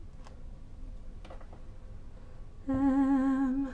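A woman hums one steady, slightly wavering note for about a second near the end, after a few faint light clicks.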